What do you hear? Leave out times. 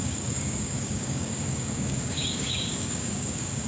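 Steady outdoor background noise.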